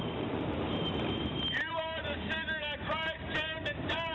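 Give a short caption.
A loud voice shouting in short, emphatic phrases over the noise of motorcycles and cars passing on the street.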